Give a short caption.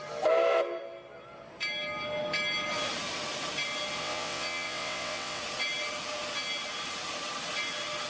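Steam whistle of 1881 Baldwin narrow-gauge steam locomotive No. 340 sounding two blasts.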